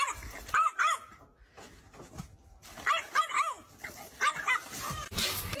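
Puppy yipping in quick runs of short, high yelps that rise and fall, in three bouts.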